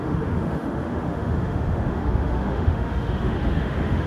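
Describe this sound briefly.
Steady outdoor city ambience: the rumble and hiss of street traffic, cutting in abruptly.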